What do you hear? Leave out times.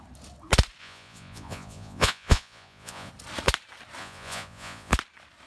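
A series of loud, sharp cracks. About a dozen come at irregular spacing.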